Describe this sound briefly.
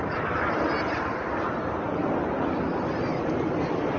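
Steady roar of aerobatic display jets flying overhead.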